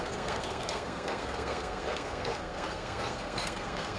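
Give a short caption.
Playmobil toy train running close by on its plastic track.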